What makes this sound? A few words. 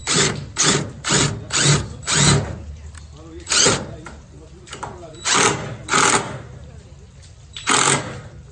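drill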